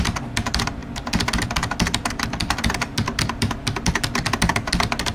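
Fast keyboard typing: a dense run of irregular key clicks, several a second, that cuts off suddenly near the end.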